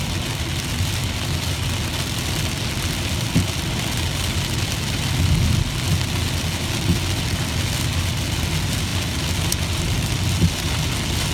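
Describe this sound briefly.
Inside a car driving on a highway in heavy rain.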